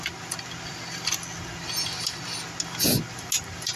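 Small metallic clicks and scrapes of a thin screwdriver working the gear of a Furby's stuck motor, over a faint steady hum, with one brief low thud about three seconds in.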